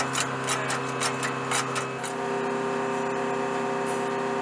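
Steady mechanical hum from ground equipment, with a run of sharp metallic clicks over the first two seconds as hydraulic aircraft jacks are worked by hand. The hum changes slightly in tone about two seconds in.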